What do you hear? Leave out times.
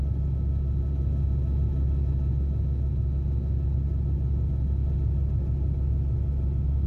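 Loud, steady drone of an aircraft engine, a deep low rumble with a few steady hum tones above it, unchanging throughout.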